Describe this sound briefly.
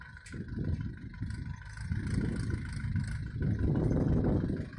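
Mahindra tractor's diesel engine running as the tractor is driven.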